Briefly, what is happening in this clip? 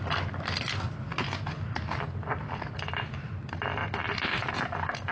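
Small glass bottle and a plastic Woody doll being handled together: irregular light clicks, knocks and clinks of glass against plastic.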